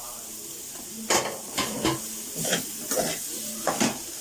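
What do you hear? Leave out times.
Metal spatula scraping and clacking irregularly against a metal kadai as a dry stir-fry of pounded tender jackfruit, grated coconut and onion is tossed and stirred, over a faint steady sizzle from the pan.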